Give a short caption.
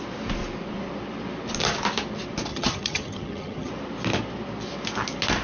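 Foam board being handled as a cut-out piece is lifted free and set aside.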